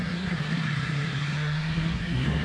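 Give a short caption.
Volkswagen 2.0-litre ABA inline four-cylinder engine running with no oil in it, pulling the car.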